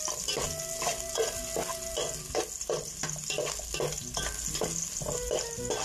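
Chopped garlic sizzling in hot oil in a metal pot, stirred with a metal spoon that clinks and scrapes against the pot many times: the sauté (gisa) stage. The sizzle is a steady high hiss under the clinks.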